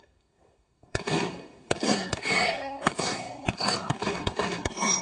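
A rapid string of handgun shots fired at steel targets, starting about half a second in, with the struck steel plates ringing at several different pitches after the hits.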